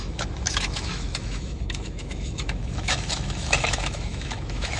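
Plastic lip-gloss tube and its packaging being handled: scattered small clicks and rustles over a steady low rumble.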